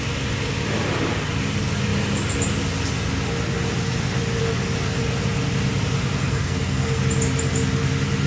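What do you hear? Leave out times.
Steady low mechanical hum of several level tones.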